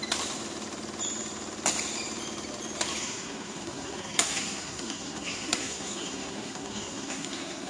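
Badminton rally: rackets striking the shuttlecock in sharp cracks, about six of them one to one and a half seconds apart with a longer gap near the end. Short squeaks of shoes on the court mat come between the hits, over a steady low hum in the hall.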